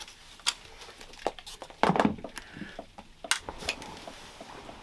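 Handling noises on a boat's wooden cabin floor: scattered clicks and knocks of hard objects being moved and set down, the loudest a bump about two seconds in, then a sharp click about a second and a half later.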